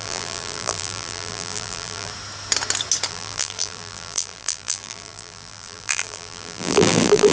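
Scattered light clicks and taps, as of small plastic toys being handled, turning into a louder, dense run of rapid clicking and rustling near the end.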